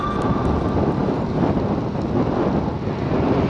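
Steady rush of wind on the microphone, with road and tyre noise, from a road bike travelling at about 50 km/h.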